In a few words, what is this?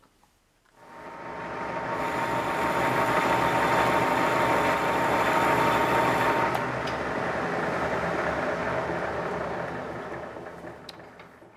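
lathe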